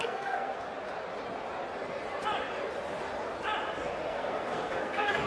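Arena crowd noise at a live boxing bout: a steady murmur with short shouts breaking out every second or two.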